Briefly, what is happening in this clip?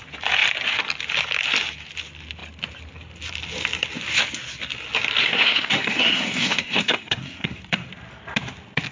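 Soil crumbling and shifting inside a blue plastic container as it is tipped over and worked loose, with repeated scraping, crunching and tapping on the plastic and on gravel.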